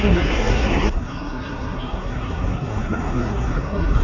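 Outdoor ambience: a steady hiss cuts off abruptly about a second in. A quieter background follows, with a faint high wavering tone that rises and falls over and over.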